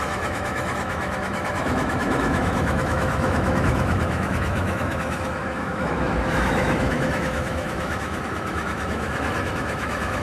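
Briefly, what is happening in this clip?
CNC pot-spinning machine running, spinning a metal pot blank while its tooling forms it: a steady mechanical whir with a few held tones.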